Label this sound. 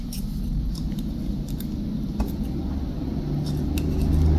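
wire handling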